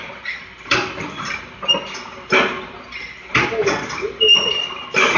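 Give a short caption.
Automatic welded wire mesh machine running.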